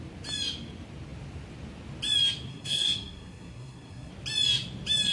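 Blue jay giving five short harsh calls: one about half a second in, then two quick pairs.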